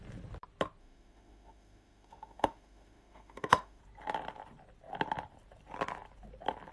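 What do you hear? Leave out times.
Dry clay being bitten and chewed close to the microphone.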